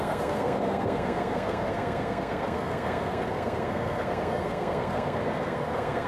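Steady traffic and engine noise heard from inside a taxi in jammed, barely moving city traffic.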